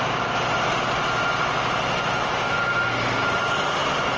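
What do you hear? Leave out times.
Engine of a Liebherr T 284 diesel-electric mining haul truck running steadily while it stands, a constant heavy machine sound with a thin steady whine in it.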